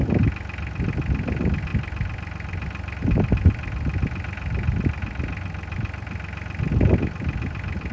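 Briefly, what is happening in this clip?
Massey Ferguson 1020 compact tractor's diesel engine running steadily as it powers a Hakki Pilke firewood processor.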